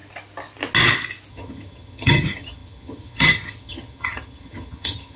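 Metal fork clinking against a plate while twirling noodles: three sharp clinks a little over a second apart, with smaller taps between.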